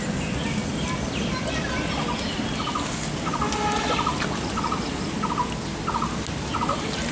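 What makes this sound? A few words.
bird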